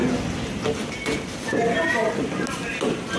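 Kitchen knife working a boca colorada (red snapper) on a metal table as it is scaled and cut, giving a few sharp clicks and knocks of the blade against the fish and the table, under background chatter.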